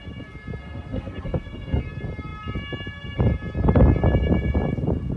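Several steady high-pitched tones from a CAF tram standing at a stop, held for several seconds, over gusty low rumble that grows stronger about three seconds in.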